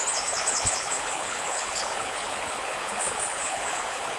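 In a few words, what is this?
bird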